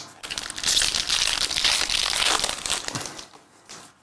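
Foil wrapper of a Mosaic basketball trading card pack crinkling as it is torn open, a dense crackle that builds about half a second in, peaks in the middle and dies away near the end.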